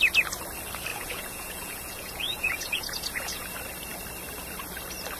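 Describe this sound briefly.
Mountain stream running with a steady, faint rush of water.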